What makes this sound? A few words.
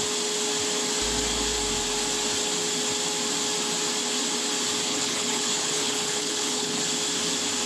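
paint sprayer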